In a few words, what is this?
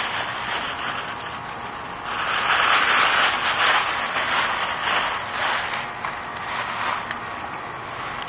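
plastic bag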